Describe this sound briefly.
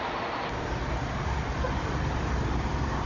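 High-speed electric trains passing at speed: a steady rush of air and wheel-on-rail noise.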